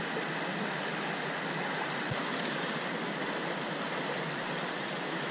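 Steady rush of a creek flowing over rocks.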